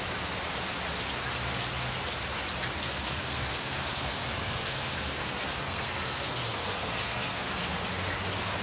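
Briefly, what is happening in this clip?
Steady rain falling on wet pavement, puddles and grass, with scattered sharp drop taps.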